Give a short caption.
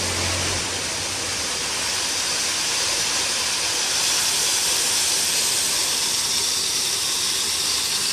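Concrete batching plant machinery running, a steady loud mechanical noise.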